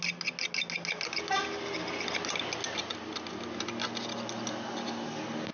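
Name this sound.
scraping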